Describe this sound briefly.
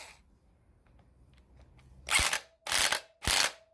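Electric impact wrench running the 14mm nut onto the crankshaft-end ignition rotor of a Suzuki GT750 engine.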